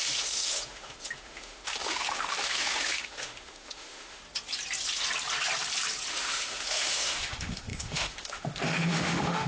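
Water poured from a plastic tub in several separate splashes over a large aluminium pot and running off onto concrete. The loudest and deepest splash comes near the end.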